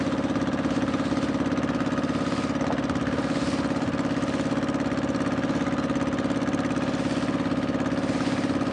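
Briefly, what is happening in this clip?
A small fishing boat's engine running steadily.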